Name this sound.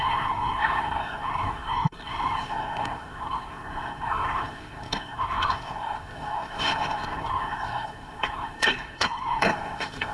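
bird flock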